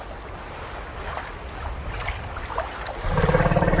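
Water sloshing and splashing as an elephant stirs and rises in a shallow pond. A little over three seconds in, a louder low steady drone with a clear pitch starts and holds.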